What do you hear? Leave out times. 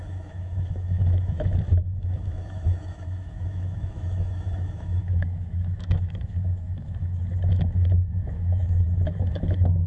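Steady low rumble of a vehicle travelling along a bumpy forest dirt track, heard from an action camera mounted on it, with scattered knocks and rattles over the bumps.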